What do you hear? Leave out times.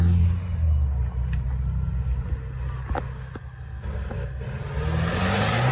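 Cars pulling away one after another under hard acceleration, their engines revving up with rising pitch.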